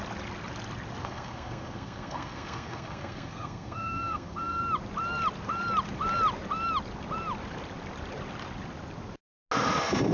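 A bird calling a run of about eight short, clear notes, each rising, holding and falling, about two a second, over a steady background rush. Near the end the sound cuts out briefly and a much louder rushing noise starts.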